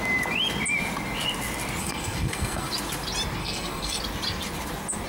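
Small songbirds chirping: a few short high chirps in the first second and a quick run of high notes a couple of seconds later, over steady outdoor background noise.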